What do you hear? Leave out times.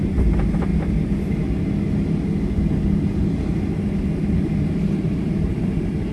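Cabin noise inside a Boeing 737-900 taxiing: a steady low rumble of its CFM56 engines at low thrust and the rolling gear, with scattered light knocks and rattles.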